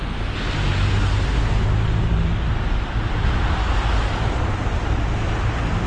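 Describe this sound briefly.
Car driving on a wet road in the rain: a steady low road rumble under tyre hiss, the hiss swelling and fading a few times.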